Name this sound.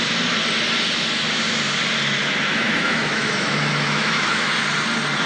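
tractor engine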